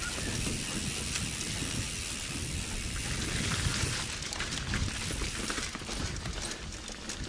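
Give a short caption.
A mountain bike rolling down a dirt trail.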